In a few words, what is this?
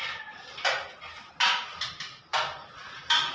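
wire pulling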